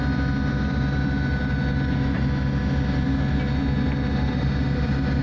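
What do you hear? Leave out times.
Survey ship's engines and onboard machinery running with a steady, loud drone, a low hum with several steady whining tones above it.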